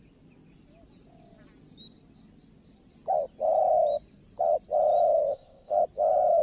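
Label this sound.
dove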